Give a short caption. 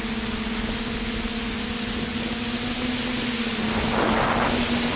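TBS quadcopter's electric motors and propellers humming steadily, heard from its onboard camera.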